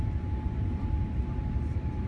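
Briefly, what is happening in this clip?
Steady cabin noise of a Boeing 787-8 on final approach with its flaps extended: a low, even rumble of airflow and engines, with one steady high tone running through it.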